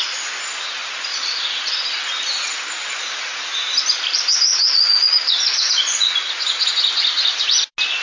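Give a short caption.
Several wild birds singing, a mix of short chirps and rapid trills over a steady background hiss.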